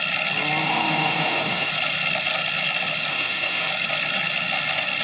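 Tripod game feeder's spin-plate motor running on a test cycle, flinging corn out. It makes a steady whine with a hiss of scattered kernels.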